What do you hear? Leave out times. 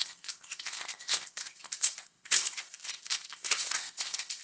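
Plastic and foil instant-noodle packets and seasoning sachets crinkling as they are handled and torn.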